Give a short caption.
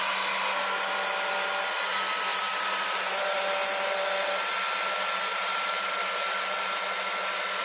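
Large electric scale RC model helicopter (Vario SA-341/342 Gazelle) running its rotor.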